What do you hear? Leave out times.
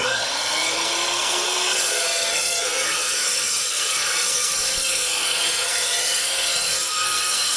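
Evolution EVOSAW380 dry-cut metal chop saw with its 14-inch steel-cutting blade, cutting through 2-inch schedule 40 steel pipe.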